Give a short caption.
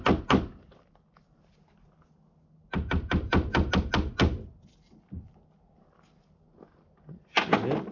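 Small hammer tapping rapidly on a tractor's hydraulic steering pump held in a vise, to knock the housing loose.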